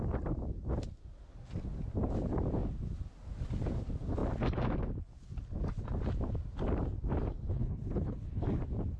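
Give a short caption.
Strong wind buffeting the camera microphone.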